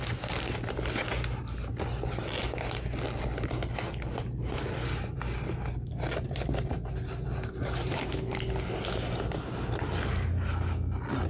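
Paper inner bag of an Argo cornstarch box being crinkled and torn open by hand, with irregular crackling and sharp rustles that stop shortly before the end.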